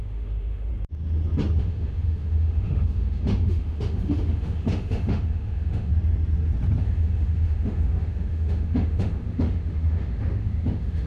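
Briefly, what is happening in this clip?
A moving passenger train heard from inside the carriage: a steady low rumble.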